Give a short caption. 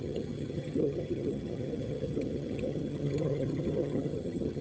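Muffled underwater rumble and gurgling from scuba divers' exhaust bubbles.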